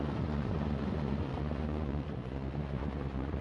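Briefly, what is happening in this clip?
Motorcycle engine running steadily at cruising speed, with heavy wind noise buffeting the microphone.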